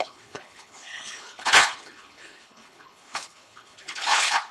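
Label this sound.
broom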